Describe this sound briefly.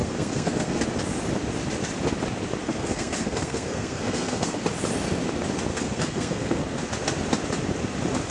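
Class 55 Deltic diesel locomotive D9009 under way, heard from the moving train: a steady dense rumble of its Napier Deltic engines and running gear, with a rush of air and scattered clicks from the wheels on the track.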